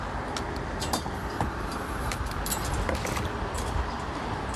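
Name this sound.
ambient noise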